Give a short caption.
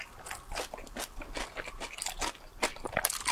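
Close-miked eating: crunchy bites and steady chewing of a battered fried slice, with dense crackles and mouth clicks.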